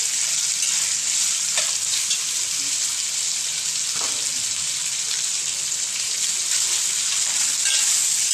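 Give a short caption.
Raw chicken thigh chunks sizzling steadily in a cast iron pot on high heat.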